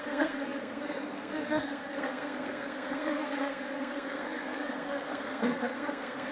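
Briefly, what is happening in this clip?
A mass of honeybees buzzing over an opened hive.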